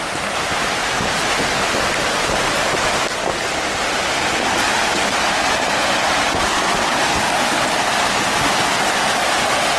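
Rapids of the Linville River rushing: a steady wash of moving water that grows gradually louder as the walker nears the bank, with a few faint footsteps on the dirt trail.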